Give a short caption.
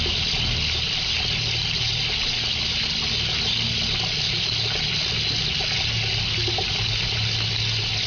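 Water pump running: a steady low hum with a loud hiss above it.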